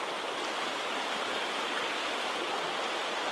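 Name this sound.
creek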